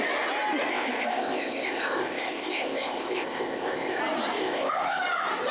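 Many schoolgirls talking at once: a steady, loud babble of overlapping voices with no single voice standing out.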